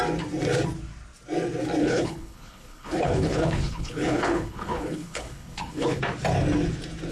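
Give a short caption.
Hand tubing cutter being worked around a copper pipe.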